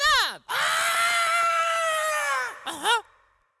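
A puppet character's voice shouts a word and then holds one long, high yell at a steady pitch for about two seconds, dropping away at the end. A short vocal sound follows.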